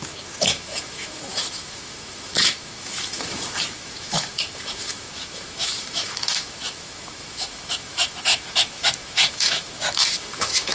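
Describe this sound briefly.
A dog rubbing and rolling on a blanket-covered bed, making short sharp sounds.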